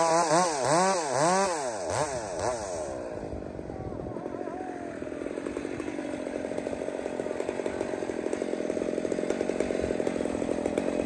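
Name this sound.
chainsaw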